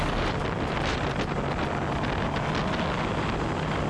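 Wind rushing over a helmet-mounted camera's microphone as a sport motorcycle rides along at a steady speed, its engine holding a steady note underneath.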